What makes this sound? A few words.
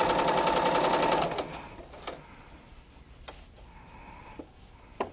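serger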